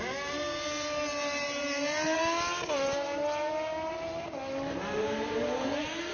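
Drag-racing engine revved up sharply at the starting line and held at high revs, its pitch wavering and stepping up and down several times while the vehicle stays staged.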